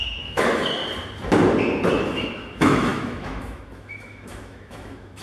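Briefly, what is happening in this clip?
Training sabres clashing in a sparring bout: quick, irregular hits and thuds in runs of several, echoing in a large hall, with short high-pitched rings among the hits.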